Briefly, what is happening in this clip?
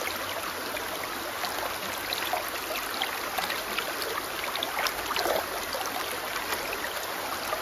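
Shallow creek running over rocks, a steady rush of water, with small scattered splashes from a dog wading through it.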